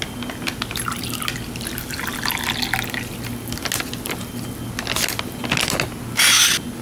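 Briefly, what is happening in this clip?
Hot coffee poured from a plastic beverage bag into a ceramic mug, a faint trickle.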